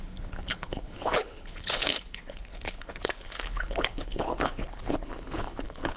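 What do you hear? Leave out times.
Close-miked crackling and crunching of whole marinated shrimp being peeled by hand and bitten and chewed, with a thick stream of small clicks and snaps from the shells.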